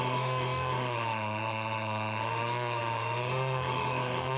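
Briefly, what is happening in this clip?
Small Stihl 009 two-stroke chainsaw at full throttle, cutting through a thick acacia log in one long cut.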